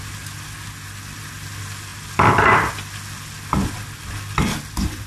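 Tomato and onion sauce sizzling gently in a frying pan. About halfway through a wooden spatula starts stirring it, with a loud scrape and then several short knocks against the pan.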